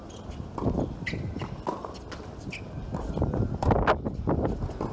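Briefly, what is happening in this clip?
Tennis rally on a hard court.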